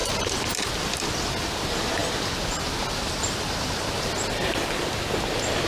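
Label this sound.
fish handling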